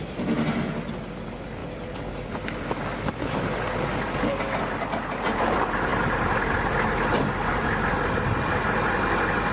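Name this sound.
military truck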